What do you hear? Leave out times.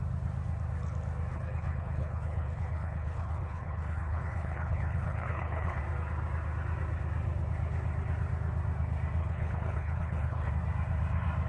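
Diesel locomotive engine working under load up a steep 18‰ grade, a steady low drone heard from aboard the slowly moving train, with the rumble of wheels on rail.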